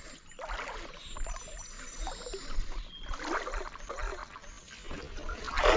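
Water swishing as a floating swimbait is worked across the surface, then a loud splash near the end as a smallmouth bass strikes it hard.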